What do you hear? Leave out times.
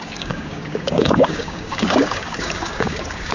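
Shallow seawater sloshing and splashing in irregular bursts around a hand holding a cuttlefish under the surface and letting it go, with wind on the microphone.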